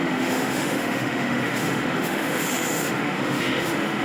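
Kubota L4400 tractor's four-cylinder diesel engine running steadily under load as it drags a heavy jack pine log held in the backhoe.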